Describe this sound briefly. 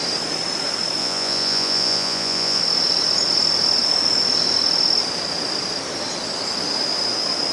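Forest ambience: insects singing in a steady high-pitched trill over a soft hiss.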